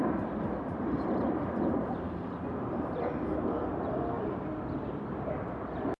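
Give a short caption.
Outdoor city-park ambience.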